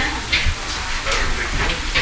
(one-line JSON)
{"title": "Ave. S, Seattle, WA, USA - City Plan Echoes (Underground Tour 3)", "date": "2014-11-12 11:40:00", "description": "Lower level of the Maynard Building. The Yesler \"jog\" explanation. Footsteps, movement within business above and vehicle sounds from above. \"Bill Speidel's Underground Tour\" with tour guide Patti A. Stereo mic (Audio-Technica, AT-822), recorded via Sony MD (MZ-NF810).", "latitude": "47.60", "longitude": "-122.33", "altitude": "21", "timezone": "America/Los_Angeles"}